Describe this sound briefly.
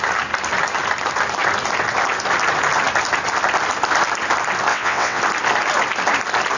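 Audience applauding: many hands clapping steadily, growing a little louder.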